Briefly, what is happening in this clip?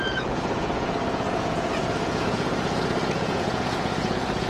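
Hired river launch under way: its motor running steadily with water rushing along the hull.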